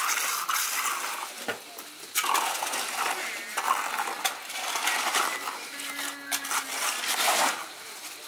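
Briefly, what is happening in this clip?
Shovels and other metal hand tools scraping and clinking through wet concrete and gravel in rapid, irregular strokes, as concrete is mixed and placed by hand for a foundation tie beam.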